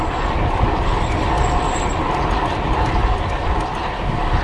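Wind buffeting the microphone with a low rumble, over the steady hum of road bike tyres rolling on asphalt.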